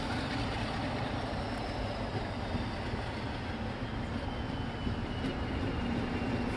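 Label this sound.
diesel locomotive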